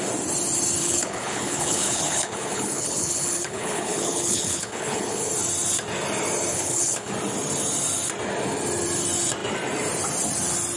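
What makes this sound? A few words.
forging hammer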